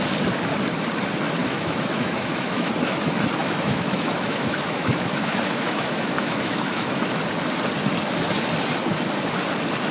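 Fast whitewater river rushing over rocks: a steady, even rush of water.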